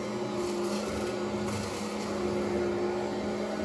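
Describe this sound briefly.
Hoover ONEPWR HEPA+ cordless upright vacuum cleaner starting up.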